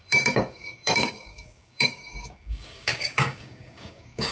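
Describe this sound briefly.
Metal spoon clinking and scraping against a ceramic bowl while stirring a soft garlic butter spread: irregular taps.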